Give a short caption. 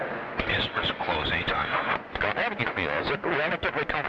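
Talk over an intercom that sounds like radio.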